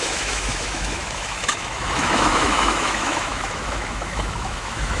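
Shallow sea water washing and lapping over rocky ledges as the tide rises, a steady wash that swells for a second or so about two seconds in. A single sharp click comes about one and a half seconds in.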